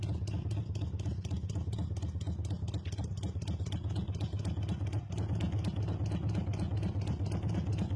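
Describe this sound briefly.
Exhaust of a 200cc Road Master motorcycle engine idling, heard up close at its chrome muffler: a steady, low humming with no change in revs.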